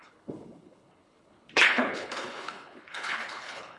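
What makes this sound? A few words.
billiard balls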